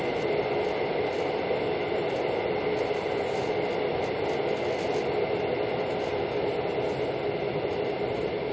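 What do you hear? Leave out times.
Mugunghwa-ho passenger train heard from inside the carriage, running steadily on the rails with a constant rumble and wheel noise. It grows gradually quieter through the stretch as the train slows for the next station.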